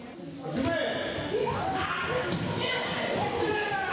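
A group of children starting a judo partner drill on tatami mats: feet thudding and slapping on the mats and jackets rustling, with several children's voices talking over it from about a second in.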